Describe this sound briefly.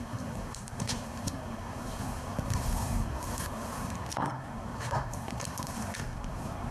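Clear plastic packaging bags crinkling and rustling as notepads are handled and packed.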